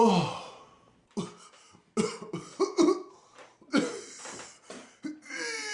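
People coughing and gagging on a mouthful of yogurt: a loud falling groan at the start, a run of short choking coughs, then a long falling whimper near the end.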